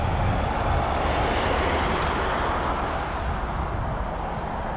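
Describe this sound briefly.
Wind buffeting a GoPro's microphone while riding a road bike, a steady low rumble.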